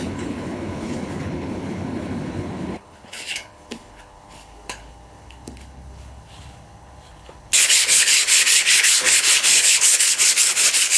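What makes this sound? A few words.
metal file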